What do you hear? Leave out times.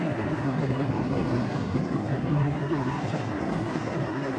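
Freight train cars rolling past: a steady rumble and clatter of steel wheels on the rails.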